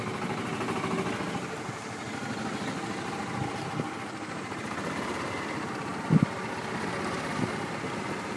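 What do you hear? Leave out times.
A small vehicle's engine running at a steady low idle.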